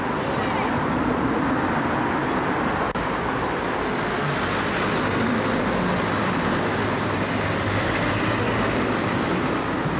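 Road traffic going by on a town street, with people talking in the background.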